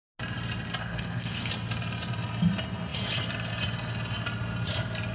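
Dead silence for a moment, then quiet room noise with a low steady hum and hiss, broken by a few soft, brief rustling clicks.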